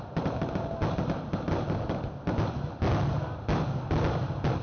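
Aerial fireworks shells bursting in quick succession: a dense run of sharp bangs over a heavy low rumble, several bursts a second.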